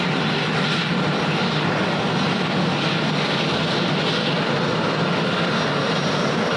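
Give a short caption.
Twin-engine jet airliner's engines running as it taxis.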